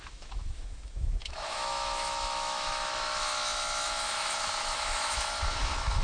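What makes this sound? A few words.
air compressor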